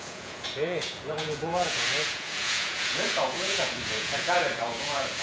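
A steady, rough rubbing noise, with a few men's voices talking briefly in the background.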